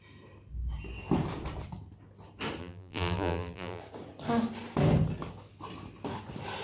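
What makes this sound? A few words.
gift wrapping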